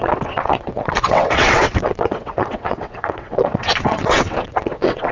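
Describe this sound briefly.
Mouth slurping up a big mouthful of jjajangmyeon (black bean sauce noodles).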